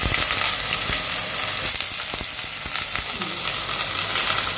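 Chopped garlic sizzling in hot cooking oil in a pot, with scattered small pops throughout: the garlic being sautéed.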